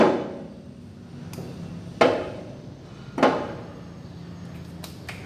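Three loud metal knocks about a second or two apart, each ringing briefly, from steel round bar stock being knocked into place in a metal-cutting band saw's vise. A few lighter clicks follow near the end.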